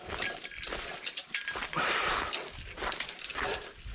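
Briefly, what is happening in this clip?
Footsteps on a rocky, gravelly mountain trail: irregular crunches, scrapes and clicks of boots on stone, with low thuds at each step.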